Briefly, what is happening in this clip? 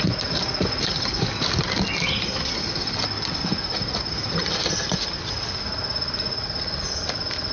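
Irregular scrapes and knocks of a small hand digging tool chopping and prying in root-filled soil.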